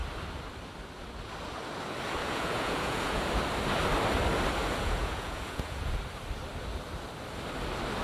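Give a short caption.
Small waves breaking and washing up a sandy beach.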